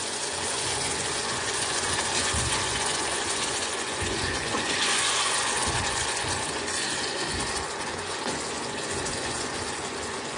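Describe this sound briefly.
Onion, tomato and parsley sauce sizzling and bubbling in a stainless steel frying pan, a steady hiss with a few clinks of a plastic spatula against the pan as it is stirred.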